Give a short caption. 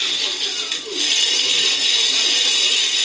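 Hand-cranked cast-iron mill grinding roasted coffee beans.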